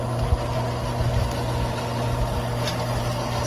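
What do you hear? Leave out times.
Diesel engine sound played through the small speaker of a sound-equipped HO scale model locomotive, running steadily, while a model train rolls past on the track.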